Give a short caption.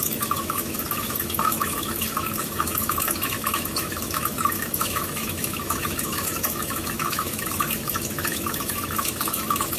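Aquarium water trickling steadily, with a fine patter of small drips and splashes.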